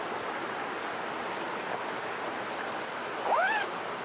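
Steady rush of a mountain stream flowing over rocks, with a few faint clicks near the start and one short rising note about three-quarters of the way through.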